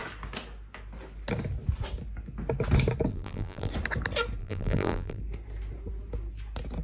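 Irregular knocks, taps and rustles of handling: the camera being picked up and moved, and cardboard boxes being set down on the worktop. The loudest knocks come about three and five seconds in.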